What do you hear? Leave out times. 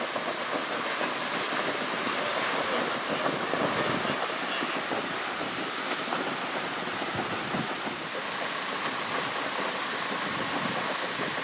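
Water jetting from a fire hydrant sheared off by a car, around 2000 gallons a minute, as a steady rushing hiss.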